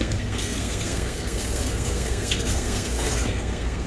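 Water spraying from a handheld pet-wash hose sprayer onto a Great Dane's coat, a steady hiss that dies down shortly before the end.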